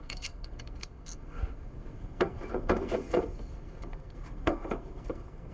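Screwdriver and small pan-head screws being set by hand into a metal mounting plate: scattered light metal clicks and scrapes, busiest about halfway through.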